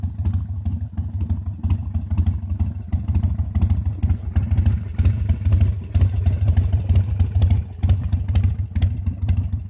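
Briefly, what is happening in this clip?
Harley-Davidson Sportster 1200's air-cooled V-twin, fitted with a Screamin' Eagle engine kit, idling steadily with a loud, low pulsing exhaust note.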